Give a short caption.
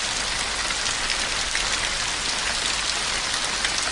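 Steady recorded rain: an even hiss of rainfall dotted with many small drop ticks, used as the cover sound of a subliminal track.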